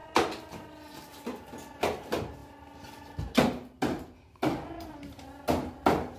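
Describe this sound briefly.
Hammer blows on metal: about a dozen irregular strikes, each leaving a short metallic ring.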